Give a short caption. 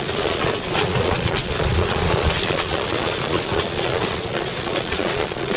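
Wind buffeting a helmet-mounted camera's microphone while a windsurf board runs over choppy water, its hull slapping the chop in rapid, uneven knocks over the rush of water.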